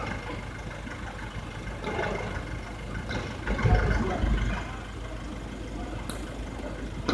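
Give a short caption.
Hard jai alai pelota cracking against the fronton walls and floor during a rally.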